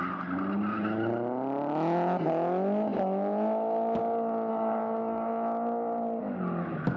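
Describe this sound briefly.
A drift car's engine revving up and down as the car slides sideways, with tyres skidding and squealing.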